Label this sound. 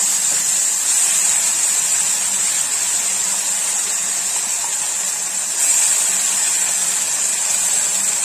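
frying food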